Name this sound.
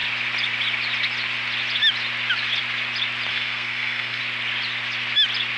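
osprey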